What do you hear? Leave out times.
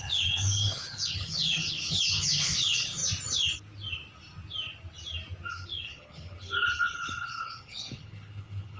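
Birds chirping.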